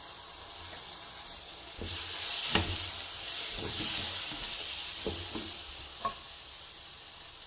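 Onion-and-spice masala sizzling in hot mustard oil in a kadhai as garlic paste is stirred in with a steel ladle. The sizzle grows louder from about two seconds in while the paste is worked through, with a few clinks of the ladle against the pan.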